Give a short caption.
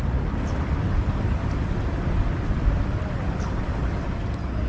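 Wind buffeting the microphone: a steady, gusty low rumble, with a few faint ticks.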